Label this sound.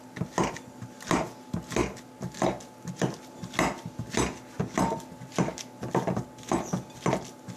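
potato masher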